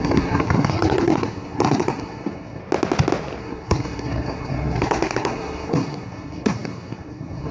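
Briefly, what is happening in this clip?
Aerial fireworks display.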